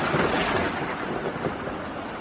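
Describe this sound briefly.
Thunder rolling and slowly fading away after a loud clap.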